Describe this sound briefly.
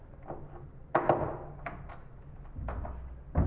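Hand screwdriver driving a screw through a metal L hinge into a plywood door: irregular clicks and creaks of the screw and hinge.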